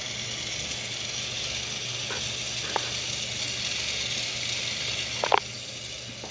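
K'nex toy cake mixer running on its motor: a steady whir from the motor and plastic gears, with a few light plastic clicks, the sharpest about two-thirds of the way in.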